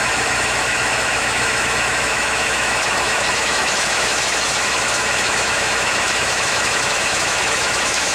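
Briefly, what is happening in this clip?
An engine idling steadily and evenly, with no change in speed.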